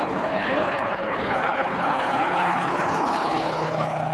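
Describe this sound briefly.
Several cars driving past on a race track one after another, engines climbing in pitch as they accelerate and dropping back at gear changes.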